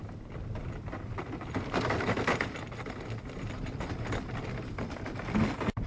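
DN iceboat's runners hissing and chattering across the ice as the boat sails close past, with wind rumbling on the microphone underneath. The noise grows louder about one and a half seconds in and breaks off abruptly near the end.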